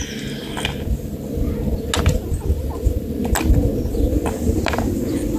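A few sharp knocks, about one every second and a half, over a low rumble, with a short high chirping sound at the very start.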